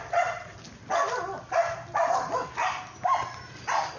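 A dog barking repeatedly, about eight short barks at roughly two a second.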